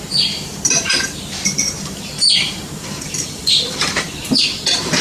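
Forks clinking and scraping on plates during a meal, in scattered light clicks.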